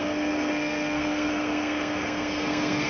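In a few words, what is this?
CNC router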